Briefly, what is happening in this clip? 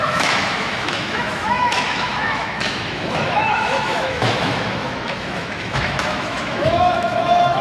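Ice hockey game sounds in an echoing rink.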